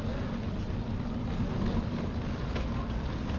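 Steady low rumble of city street ambience, with a few faint clicks.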